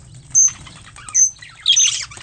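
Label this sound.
budgerigar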